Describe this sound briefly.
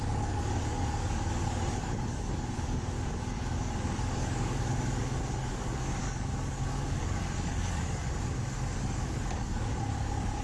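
BMW R 1200 C's boxer twin engine running steadily under way at cruising speed, its note shifting slightly a few times.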